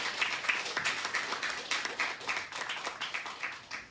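Audience applauding after a talk. The clapping thins and dies away near the end.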